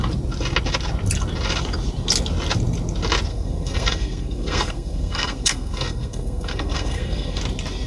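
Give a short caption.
Close-up chewing and biting: a person gnawing meat off a small bone, with many irregular crisp clicks and crunches, over a steady low hum.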